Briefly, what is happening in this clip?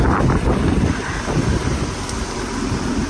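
Low wind rumble on the microphone.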